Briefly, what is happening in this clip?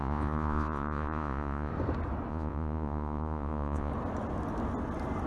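Road traffic crossing a bridge: cars pass one after another, each swelling and fading as a rushing sound over a steady low rumble.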